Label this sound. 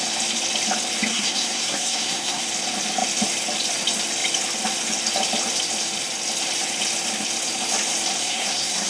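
water tap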